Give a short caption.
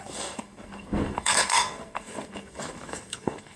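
Close-miked eating: a mouthful of stir-fried angled luffa with egg being taken and chewed, with a metal spoon clinking and scraping against the plate.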